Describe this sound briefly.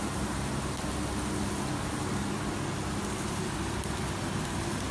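Commercial gas-and-charcoal yakitori grill running with chicken skewers cooking on it: a steady hiss and hum of burners and fan, with a few faint pops and crackles now and then.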